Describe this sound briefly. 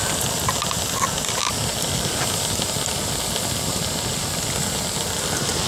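Fire-heated rock sizzling in water in a birch bark bowl, a steady high hiss as it gives off steam. A few sharp pops stand out.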